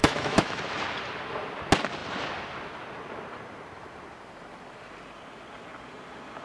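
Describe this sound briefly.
Aerial fireworks bursting.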